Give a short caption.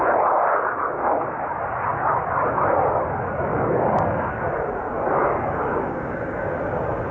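McDonnell Douglas F/A-18 Hornet's twin jet engines as the fighter flies by low. The noise eases off.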